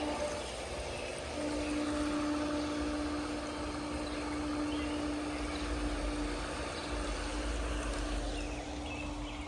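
Newly installed three-quarter-horsepower Hayward Super Pump pool pump switched on and running: a steady motor hum that comes in at the start and strengthens about one and a half seconds in, over a steady rushing noise of water moving through the plumbing.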